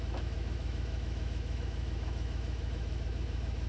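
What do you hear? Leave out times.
Pickup truck engine idling steadily, with a few scattered sharp knocks and clicks from gear being loaded at the back of the truck.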